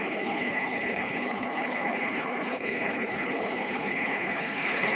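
Lionel O-gauge model trains running on the layout: a steady rumble of wheels on track with a motor whine, growing a little louder near the end.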